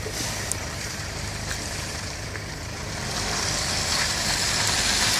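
Mercedes-Benz SUV driving slowly along a muddy track: a steady low engine hum with tyre noise, growing a little louder from about halfway through.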